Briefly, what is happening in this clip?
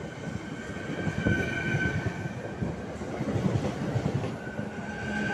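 ČD RegioPanter electric multiple unit running past along the platform: a rumble of wheels on rails that builds as the carriages go by, with a high-pitched whine that swells and fades several times.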